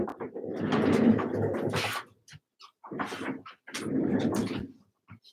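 Rustling and handling noise from a person getting up and rummaging for an object, in two spells of a second or two each.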